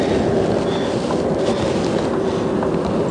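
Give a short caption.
Steady low rumble of wind and water around a small aluminium fishing boat, with a faint steady hum running through it.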